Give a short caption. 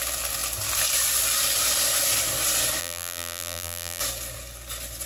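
Minced onion and garlic sizzling in hot oil in a stainless steel pot, stirred with a wooden spatula, with a few light clicks of the spatula.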